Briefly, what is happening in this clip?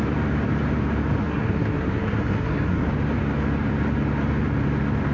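Car driving at highway speed, heard from inside the cabin: a steady engine drone with road and tyre noise.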